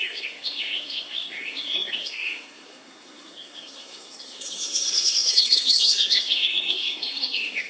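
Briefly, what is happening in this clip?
Birdsong: many birds chirping and trilling, with a high buzzing that swells in and out a few times.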